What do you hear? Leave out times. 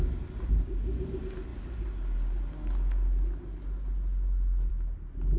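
A 2012 Ford Mustang GT's 5.0 V8, fitted with GT500 axle-back mufflers, running at low speed with a deep exhaust rumble.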